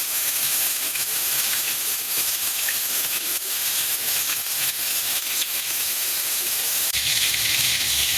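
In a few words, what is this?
frying food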